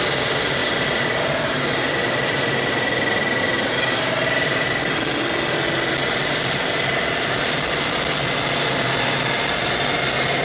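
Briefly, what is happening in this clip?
Steady rush of air streaming over the canopy of a G103 Twin Astir II glider in flight.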